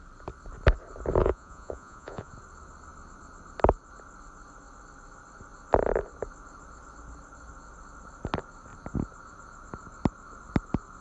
Soundscapes > Nature
Âm Thanh Đêm Sau Cơn Mưa - Night Sound After Rain
Night sound from bath room window after rain. Record use iPhone 7 Plus smart phone 2025.10.08 00:53
night, rain, environment, nature